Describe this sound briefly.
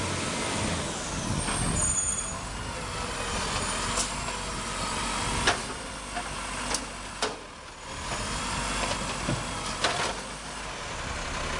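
Side-loading garbage truck working at the kerb.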